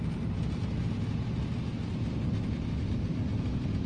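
Engine and road noise inside a moving passenger vehicle: a loud, steady low rumble.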